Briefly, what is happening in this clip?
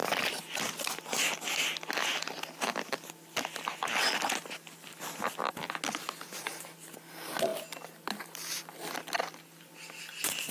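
Irregular rustling, crackling and sharp clicks of a hand-held phone or tablet being carried and handled close to its microphone.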